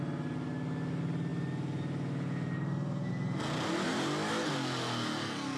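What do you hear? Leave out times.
Square-body Chevy pickup's V8, which looks to be a big block, making a full-throttle pull on a chassis dyno.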